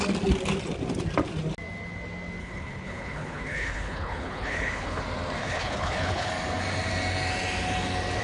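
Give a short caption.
Outdoor city ambience: a steady low rumble of road traffic under a noisy street background.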